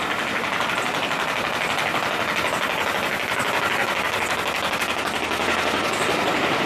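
Passenger coaches rolling slowly along the platform, with a fast, even mechanical pulsing that swells to its loudest about halfway through and then eases.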